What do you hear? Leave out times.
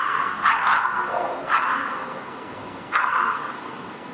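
Dogs barking during rough play-wrestling.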